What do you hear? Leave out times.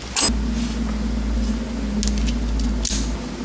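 Small aluminium model-kit parts clicking and clinking as they are handled and a hex key turns their screws: a few sharp, light clicks.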